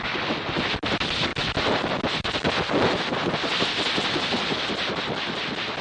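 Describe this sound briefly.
Wind rushing over the microphone of a camera strapped to a flying bird, with a fast, irregular rattle of buffeting from the wingbeats shaking the camera.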